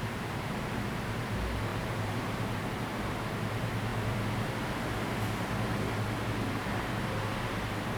Rende 2nd Rd., Bade Dist., Taoyuan City - wind
The wind, typhoon
Zoom H2n MS+XY